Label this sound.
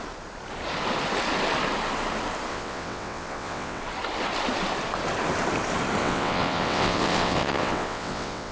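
sea waves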